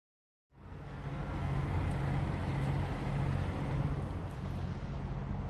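Steady rumble of road traffic with a low engine hum, starting a little under half a second in after silence and holding.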